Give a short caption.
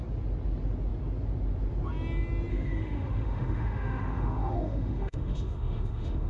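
Two long, drawn-out meow-like calls, each sliding down in pitch, over steady road noise inside a moving car.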